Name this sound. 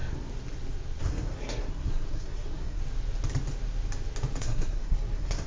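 computer keyboard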